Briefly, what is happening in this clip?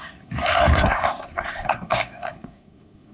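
Stiff picture-book pages and a large painted sheet being shuffled and turned close to the microphone: two stretches of papery rustling and scraping.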